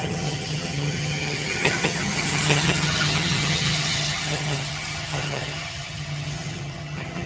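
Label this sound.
tram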